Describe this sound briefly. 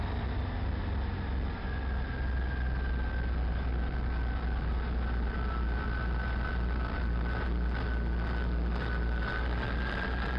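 Diesel multiple unit, a South West Trains Class 159, running close past with its underfloor diesel engines.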